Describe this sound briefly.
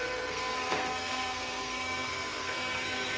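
iRobot Scooba robot floor scrubber running: a steady motor whine from its vacuum and scrubbing brush.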